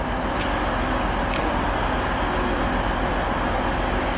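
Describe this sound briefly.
Class 185 diesel multiple units' diesel engines running, a deep steady drone with a high thin whine over it. The whine rises briefly.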